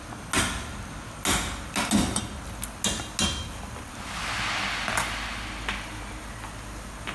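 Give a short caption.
Metal spoon knocking against the side of a cooking pot while stirring soup.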